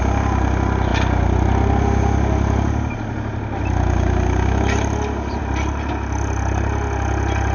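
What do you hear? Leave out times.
Diesel tractor engine running steadily, rising and falling a little in level, as the tractor is driven over spread paddy straw to thresh the rice.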